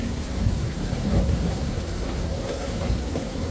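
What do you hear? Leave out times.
Steady rain falling.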